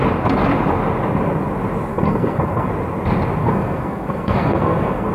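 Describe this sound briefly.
Fireworks going off across the city.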